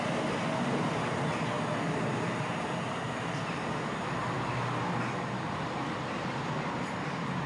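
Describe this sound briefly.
Class 345 electric multiple unit pulling away from a station platform.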